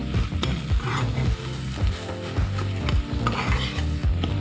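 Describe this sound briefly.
A steel spoon scraping and stirring egg bhurji around a hot pan in repeated strokes, over the steady sizzle of the eggs, onion and tomato frying.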